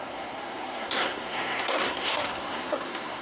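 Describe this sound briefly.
A foil-lined metal baking sheet set down on gas stove grates.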